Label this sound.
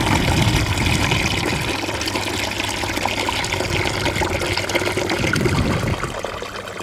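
water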